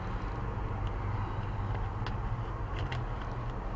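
Car running with a steady low rumble, with a few faint clicks scattered through it.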